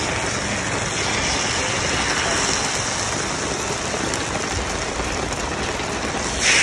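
Coconut batter sizzling as it is ladled into the wells of a hot dimpled coconut-cake pan, over a steady background hiss. A sudden louder sizzle comes about six and a half seconds in as a fresh spoonful goes in.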